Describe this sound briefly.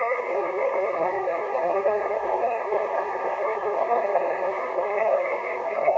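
Receiver audio from a Yaesu FT-950 HF transceiver on the 10-metre band in CW mode: steady band hiss through the narrow filter.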